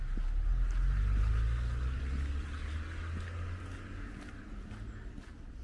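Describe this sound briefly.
Winter city street ambience.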